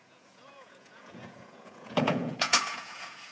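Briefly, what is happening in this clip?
Skateboard wheels rolling over concrete and growing louder.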